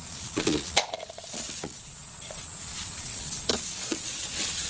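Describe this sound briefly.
Thin plastic gallon jug and plastic funnel being handled, a string of scattered crinkles, taps and knocks, over a steady low background rumble.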